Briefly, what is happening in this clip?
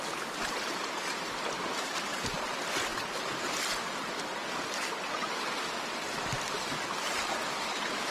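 Shallow river rushing steadily over rocks, a continuous water noise, with occasional short splashes and knocks from wading through the current.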